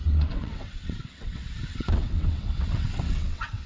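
BMX bikes riding the ramps: tyres rolling over the ramp surfaces in an uneven low rumble, with a sharp knock about halfway through.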